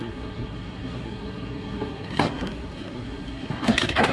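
A steady low mechanical hum with a few sharp clicks and knocks, the loudest cluster near the end.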